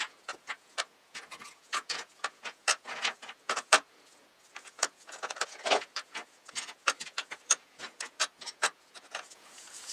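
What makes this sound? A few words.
plastic tub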